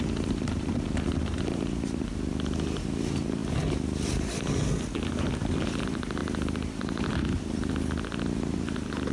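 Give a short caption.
Ragdoll cats purring softly and steadily as the kittens nurse.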